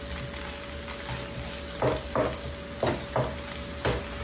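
Wooden spatula stirring fried rice in a frying pan over a gas flame, with a low steady sizzle. In the second half the spatula knocks against the pan five times, about two a second, as the rice is tossed and mixed.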